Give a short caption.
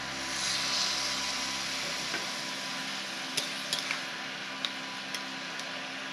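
Egg curry sizzling in a metal pan as a spatula stirs it.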